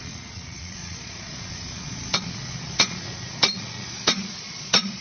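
Hammer blows on a steel liner-driving tool, pressing a new cylinder liner down into a diesel engine block. There are six sharp metal-on-metal strikes at about one and a half a second, starting a little over two seconds in.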